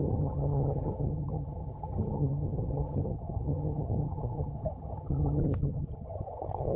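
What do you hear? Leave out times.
Muffled underwater gurgling and rumbling of water moving around a camera held below the surface while snorkeling, dull and deep with no high tones.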